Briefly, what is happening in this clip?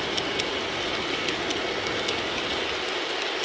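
Large-scale garden-railway model freight cars rolling past on outdoor track: a steady rolling noise of the wheels on the rails, with faint, irregular ticks.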